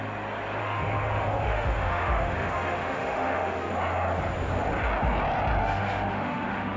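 Jet noise of a HAL Tejas fighter's single GE F404 turbofan in a display pass: an even, steady rushing sound.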